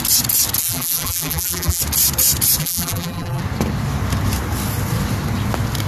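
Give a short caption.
Wheel cleaning.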